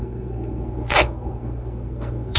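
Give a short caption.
A metal spoon clicking and knocking against a glass bowl and baking dish while dollops of ricotta are dropped onto lasagna noodles.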